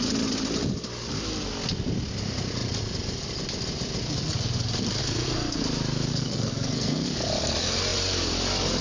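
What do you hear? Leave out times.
Enduro motorcycle engine heard close up from the bike being ridden, revving up and down again and again, its pitch rising and falling several times.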